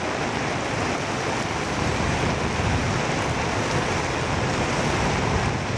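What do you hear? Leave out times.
Heavy monsoon rain pouring onto a road, a loud, steady, dense hiss.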